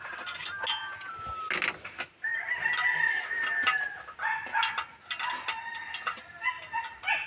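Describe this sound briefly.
Chickens clucking and a rooster crowing in repeated runs of calls, with sharp metallic clicks of the cylinder head bolts being worked out by hand.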